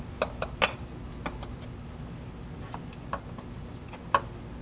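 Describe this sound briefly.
Irregular clicks and light metallic taps as a new spin-on oil filter is fitted and turned by hand onto the engine's filter mount.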